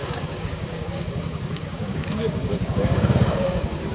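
A small engine running close by, its low pulsing rumble growing louder about three seconds in and then easing off, with faint voices in the background.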